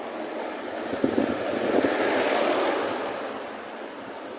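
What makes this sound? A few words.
vehicle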